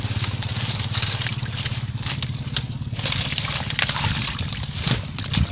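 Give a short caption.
Hands squelching and sloshing through wet mud and shallow muddy water, with irregular wet smacks and clicks.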